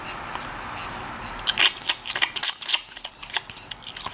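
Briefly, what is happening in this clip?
Steady low hiss.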